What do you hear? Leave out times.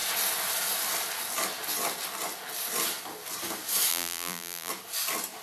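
Sugar, butter and milk syrup hissing and sizzling in a stainless-steel kadai as a wooden spatula stirs it.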